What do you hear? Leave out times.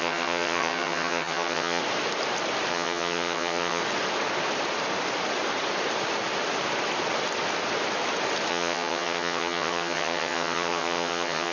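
Steady rushing of a fast, rocky river running through whitewater riffles.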